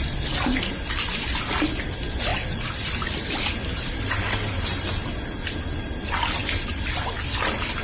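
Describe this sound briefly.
Water trickling and sloshing.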